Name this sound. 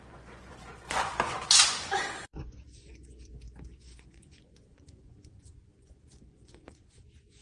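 dog chewing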